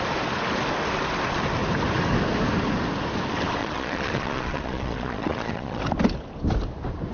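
Surf washing in and out around the hull of a sit-on-top plastic kayak, with wind buffeting the microphone. A few short knocks near the end as the kayak and its paddle are handled.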